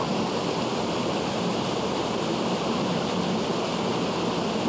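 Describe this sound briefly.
A small two-chute waterfall rushing steadily into a rocky pool.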